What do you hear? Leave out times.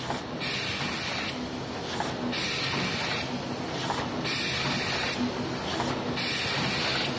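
Automatic paper takeout box forming machine with wire-handle fitting running at about 32 boxes a minute.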